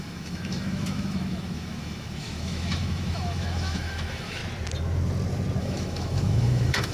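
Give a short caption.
Engine of a roll-caged BMW E36 slalom car idling.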